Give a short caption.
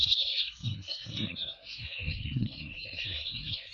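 Small songbirds chirping and singing.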